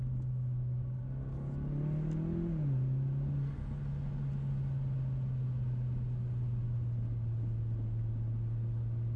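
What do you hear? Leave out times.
Turbocharged Mazda6's engine and exhaust droning steadily under way at cruising revs, with tyre and road noise beneath.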